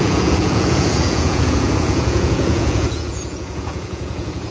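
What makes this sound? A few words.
vehicle engine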